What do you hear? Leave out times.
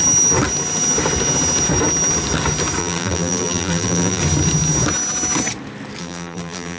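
Power drill spinning a rotary dryer-vent cleaning brush on flexible rods inside the vent duct, with a steady high motor whine over the brush scraping.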